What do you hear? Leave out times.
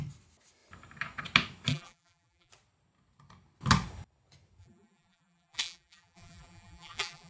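Irregular plastic and metal clicks and snaps with handling rustle as a cassette tape is taken from its clear case and loaded into a Sony Walkman DD II cassette player.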